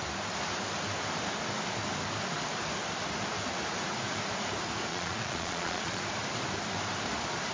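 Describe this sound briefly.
Shallow river water rushing over rocks in a steady noise.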